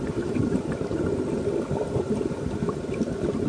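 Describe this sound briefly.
Scuba regulator breathing underwater.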